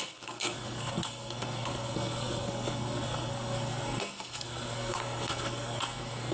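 Scattered sharp clicks of steel pliers against the nuts and screws of a plywood printer frame as the nuts are checked for tightness, over a steady low hum.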